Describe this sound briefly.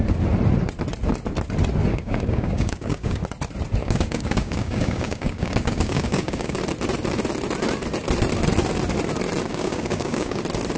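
Fireworks display: a dense, continuous barrage of bangs and crackling from many shells bursting in quick succession.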